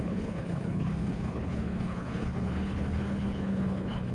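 Motorcycle engine running steadily while riding in slow city traffic, heard from the rider's seat as a continuous low hum over road rumble.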